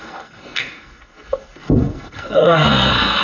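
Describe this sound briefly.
Sharp clicks and one heavy thump of metal parts being handled as the old, screwdriver-punctured oil filter is worked off a Yamaha personal watercraft engine.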